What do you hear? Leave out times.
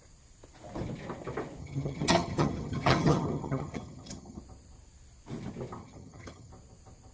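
Irregular heavy thuds and knocks as oil palm fruit bunches are handled and land, with smaller clicks and steps between.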